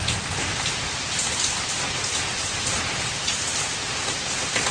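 Steady rain falling on grass, shrubs and pavement: a continuous hiss with scattered louder drops ticking close by.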